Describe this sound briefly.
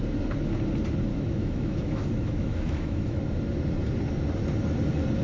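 Cabin noise of a Boeing 777-200 taxiing: the steady low rumble of the idling engines and the rolling landing gear.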